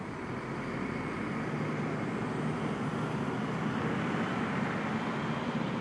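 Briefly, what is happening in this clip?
A road vehicle passing by.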